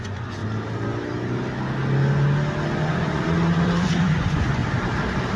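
Opel Vectra C's engine heard from inside the cabin as the car accelerates: its hum climbs in pitch for a couple of seconds, then falls back about four seconds in, under steady road noise.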